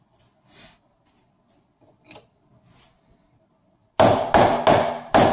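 Hammer striking a screwdriver driven into the ground groove of a microwave-oven transformer's welded steel core, working the end off. After a few faint clicks, about four seconds in come six sharp metallic strikes, about three a second, each ringing briefly.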